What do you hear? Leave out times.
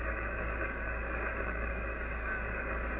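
Steady hiss and static from the speaker of an Icom IC-756PRO HF transceiver in lower sideband as it is tuned down the 40 m band. No clear voice comes through, and a low hum runs underneath.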